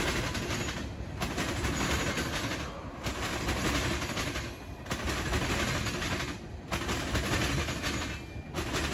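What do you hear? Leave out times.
Freight train cars rolling past at close range: steel wheels clattering over the rails with a steady rumble.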